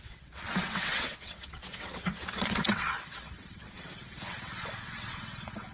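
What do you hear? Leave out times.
Handling noises as a muddy fish trap is worked by hand: rustling and scraping, with a few sharp knocks.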